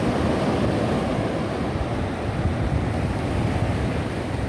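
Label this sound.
ocean waves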